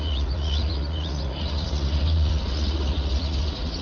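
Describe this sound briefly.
Sparrows chirping and twittering in a dense, rapid, unbroken stream: a sparrow-call lure track played through a loudspeaker to draw the birds down to glue-trap sticks. Under it is a steady low rumble of background noise.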